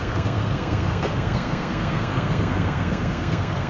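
Steady rumble of street traffic, heaviest in the low end, with a faint click about a second in.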